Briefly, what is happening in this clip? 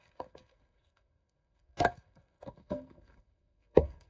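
Axe blows splitting firewood.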